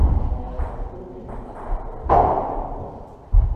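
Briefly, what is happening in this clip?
Table tennis balls clicking off bats and tables from several rallies at once, irregular and overlapping, with a few louder knocks, in a large echoing hall. Voices carry across the hall.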